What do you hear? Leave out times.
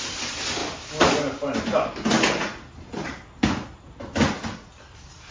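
Off-camera rummaging for a cup in a workshop.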